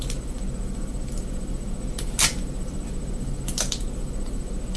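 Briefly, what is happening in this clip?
Hands handling tape and small plastic toy trucks on a wooden table: scattered light clicks and crinkles over a steady low hum, with a few sharper clicks.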